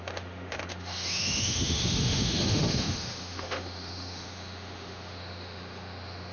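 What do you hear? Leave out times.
Heliquad 2.4 Bladerunner micro quadcopter taking off close by.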